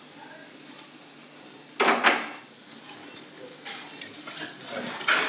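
Low room hum with one short scrape or knock about two seconds in, then a few faint clicks: handling noise.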